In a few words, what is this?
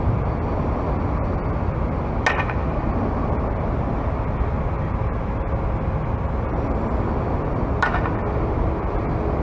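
softball bat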